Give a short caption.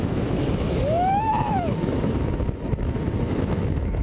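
Loud, steady rush of wind over the microphone and rumble of a hypercoaster train cresting its lift hill and diving down the first drop at speed.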